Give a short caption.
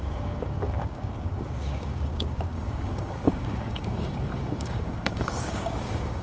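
Wood fire crackling quietly in a steel fire pit: a few scattered pops over a steady low hum.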